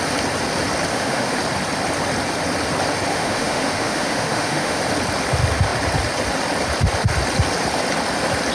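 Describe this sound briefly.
Small backyard waterfall: water splashing and gurgling steadily over a rock cascade into a pond.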